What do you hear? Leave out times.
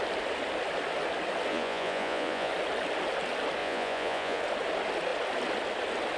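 A small river running high and fast in spring: a steady rush of flowing water that does not rise or fall.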